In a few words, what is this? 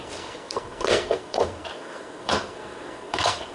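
slime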